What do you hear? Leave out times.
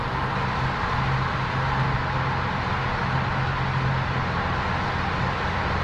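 Steady road noise of a car driving through a highway tunnel, heard from inside the car: tyre and engine noise with a constant low hum.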